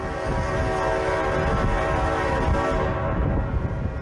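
A train whistle blows a long blast over the heavy rumble of a moving train. The blast fades about three seconds in, and a second, louder blast starts near the end.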